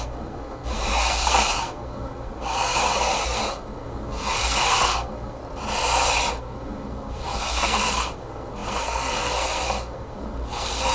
Sound effects > Objects / House appliances
CMPTKey-Blue Snowball Microphone Logitech M185 Mouse, Sliding Nicholas Judy TDC
A Logitech M185 computer mouse sliding.
logitech-m185, computer, foley, logitech, Blue-Snowball, Blue-brand, mouse, slide